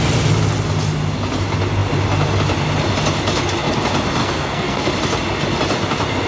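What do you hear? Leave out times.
GE diesel-electric locomotive hauling a passenger train past a level crossing.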